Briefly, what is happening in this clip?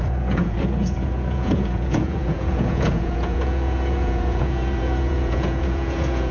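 Bobcat 864 track loader's diesel engine running steadily.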